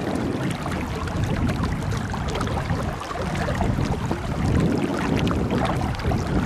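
Steady low rush of river water moving around people wading in it.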